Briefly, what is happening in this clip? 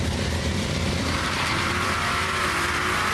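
2011 Mustang GT's 5.0 V8 pulling hard at full throttle down a drag strip.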